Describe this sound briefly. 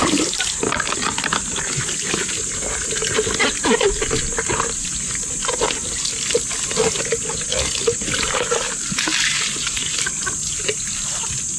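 Water from a garden hose trickling and splashing into plastic poultry waterers, with knocks and clicks of the plastic containers being handled.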